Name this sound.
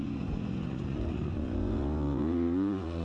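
dirt bike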